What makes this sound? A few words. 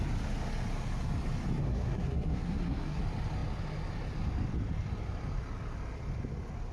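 truck engine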